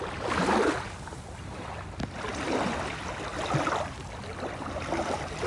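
Shallow water sloshing and lapping at the shoreline, in soft swells about once a second.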